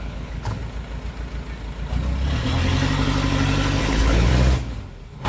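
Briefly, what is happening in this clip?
Hyundai dump truck's diesel engine running steadily while the bed tips its load of sand.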